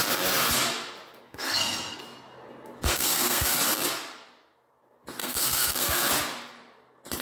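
MIG welding arc crackling in short bursts of about a second each, four of them with brief pauses between and a fainter short one near one and a half seconds in. These are spot welds on steel, laid one after another to fill gaps, with a 75/25 gas mix and .035 wire.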